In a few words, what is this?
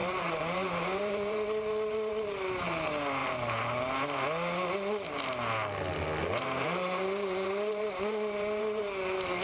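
dirt bike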